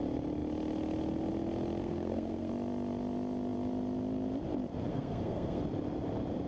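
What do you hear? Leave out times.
Honda TRX700XX sport quad's single-cylinder engine, geared with a 16-tooth front sprocket, running hard under acceleration.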